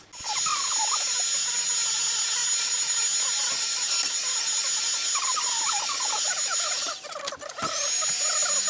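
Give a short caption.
Heat gun blowing hot air onto a sheet of PVC foam board to soften it for bending: a steady rushing hiss with a thin high fan whine.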